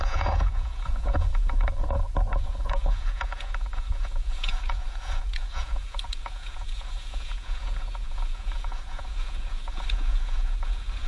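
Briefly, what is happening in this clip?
Mountain bike ridden fast down a dirt forest singletrack, heard from a helmet-mounted camera: a steady low rumble of wind buffeting and tyre noise, with frequent clicks and rattles from the bike over bumps.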